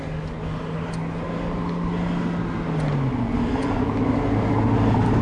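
A car engine approaching and growing steadily louder, its steady hum stepping down in pitch a little past halfway.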